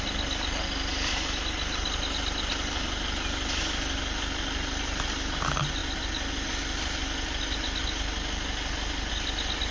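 A safari vehicle's engine idling with a steady low hum. Short runs of fast, high-pitched ticking come several times, and there is a single knock about five and a half seconds in.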